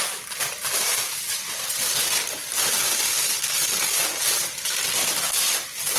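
Large sheets of thin pattern paper rustling and crinkling as they are gathered up and spread out by hand. The rustling is irregular, with a louder crackle about a second before the end.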